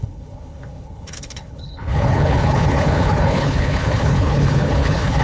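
A few faint clicks from the heater control panel, then, about two seconds in, the Suzuki Swift's heater blower fan switches on and runs steadily: a rush of air with a low hum underneath.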